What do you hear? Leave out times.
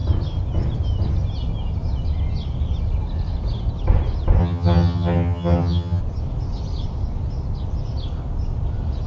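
Small birds chirping throughout over a low steady rumble of outdoor noise, broken several times by runs of quick sharp taps.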